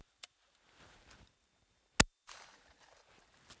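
A single shotgun shot at a passing dove, one sharp crack about two seconds in, over faint outdoor background with a few light ticks.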